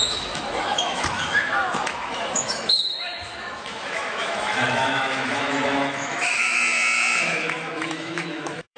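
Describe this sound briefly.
Sounds of a basketball game in a gym: crowd chatter, a ball bouncing on the hardwood floor and players' footfalls.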